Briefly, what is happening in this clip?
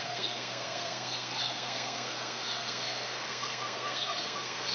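Outdoor ambience.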